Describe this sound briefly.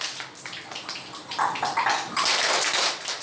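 A group of children making sounds with their hands together, clapping and rubbing their palms, in uneven surges of rushing noise with a few sharp claps.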